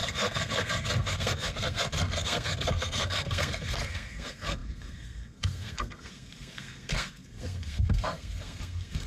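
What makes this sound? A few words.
bow saw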